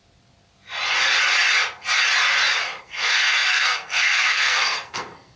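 Four rubbing, rasping strokes of about a second each, one after another, starting about half a second in.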